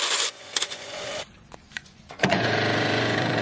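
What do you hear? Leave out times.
Band saw cutting small pieces of curly maple, in short broken stretches.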